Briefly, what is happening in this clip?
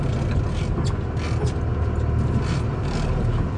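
Boat engine running steadily with a low rumble, with scattered light clicks and knocks over it.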